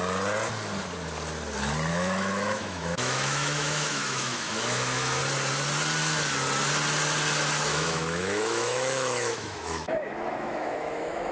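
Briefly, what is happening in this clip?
Off-road 4x4 engines revving under load as they climb a muddy gully, the pitch rising and falling again and again, with stretches of loud rushing noise. The sound changes abruptly several times.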